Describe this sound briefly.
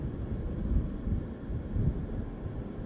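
Wind on the microphone.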